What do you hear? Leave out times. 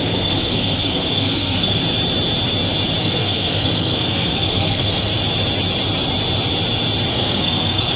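F/A-18 fighter's twin jet engines heard from inside the cockpit in flight after the launch: a steady, unbroken rumble and rush with a high whine held on one pitch.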